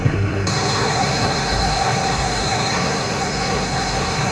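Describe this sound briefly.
Steady machine hum made of several held whining tones.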